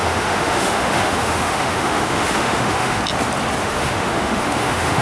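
Whitewater rushing steadily down a concrete artificial slalom channel.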